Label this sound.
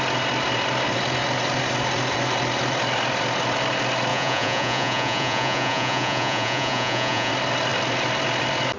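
metal lathe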